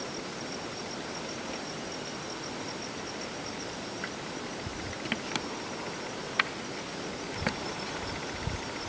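Steady hissing outdoor ambience with a faint, steady high-pitched insect trill, broken by a few sharp clicks, the loudest about six seconds in.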